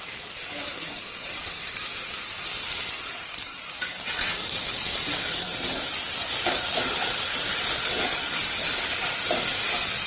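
Diced vegetables sizzling in hot oil in a nonstick kadai, stirred now and then with a steel ladle. The sizzle is steady and grows a little louder about halfway through.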